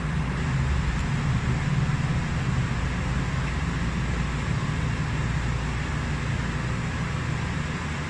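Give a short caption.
Steady, unbroken background noise: a constant hiss over a low hum, with no distinct sounds standing out.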